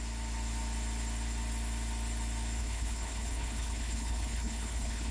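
Air compressor running with a steady hiss of air rushing into a car tire as it is inflated to seat the bead; no bead pop yet.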